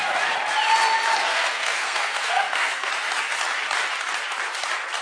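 An audience applauding, easing off slightly toward the end.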